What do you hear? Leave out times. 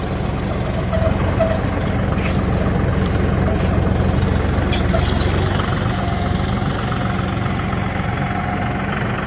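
John Deere utility tractor's diesel engine running steadily, a low even hum.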